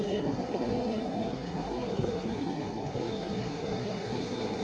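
Jet airliner engines running: a steady roar with a faint high whine.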